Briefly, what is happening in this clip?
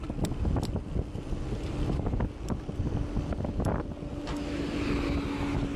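Wind buffeting the microphone of a handlebar-mounted camera on a moving bicycle, a constant loud rumble, with frequent sharp rattling clicks as the bike rolls over bumps in the path.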